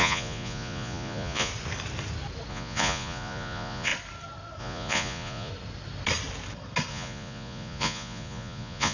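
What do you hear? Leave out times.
A hoe striking into the earth again and again as the ground is dug up.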